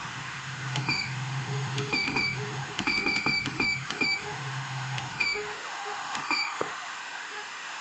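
Essae SI-810PR receipt-printing scale's keypad beeping as its keys are pressed: about a dozen short, high beeps, some in quick runs of two or three.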